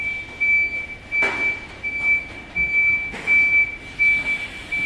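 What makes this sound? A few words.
reversing alarm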